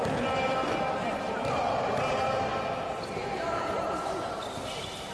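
Basketball game sounds: many overlapping voices of players and spectators chattering and shouting, with a basketball bouncing on the hard court.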